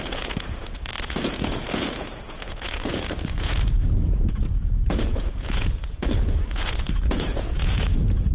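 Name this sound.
fireworks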